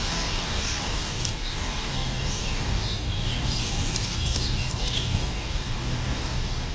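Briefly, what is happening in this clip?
Several woodland songbirds singing in the background, a busy mix of short chirps and trills, over the steady low hiss of a trail camera's microphone.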